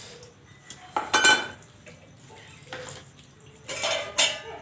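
Steel pot lid and utensils clanking against a steel pot of tea on a small stove: a few sharp metallic clatters with a brief ring, the loudest about one and a half seconds in and again about four seconds in.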